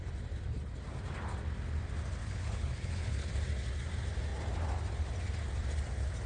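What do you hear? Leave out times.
Freight cars of a mixed manifest train rolling past: a steady low rumble of steel wheels on rail.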